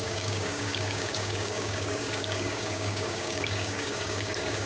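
Chicken pieces and whole tomatoes sizzling in hot oil in a karahi: a steady hiss with scattered small pops and crackles.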